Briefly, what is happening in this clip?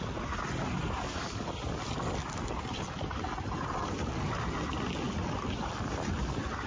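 Dog sled moving along a snowy trail: a steady rushing hiss of the runners sliding over the snow, mixed with wind buffeting the microphone.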